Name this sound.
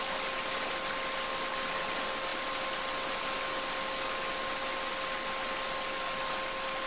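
waterfall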